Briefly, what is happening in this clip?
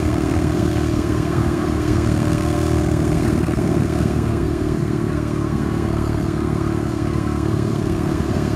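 Small dirt bike's engine running while riding.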